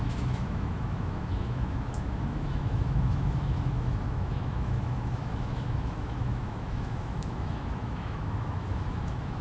Berlin Bürknerstr., backyard window - wind roar in distant birches
a nice breeze creates an impressive roar in the birches 100m away, mixing with the diffuse sound of distant traffic
(SD702, MKH8020)
Berlin, Germany, 28 January 2016, ~13:00